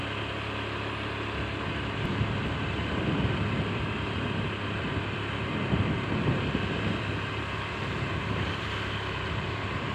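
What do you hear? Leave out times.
Small motorcycle engine running steadily while riding, with road and wind noise, and a few brief bumps along the way.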